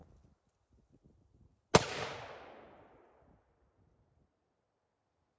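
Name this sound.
rifle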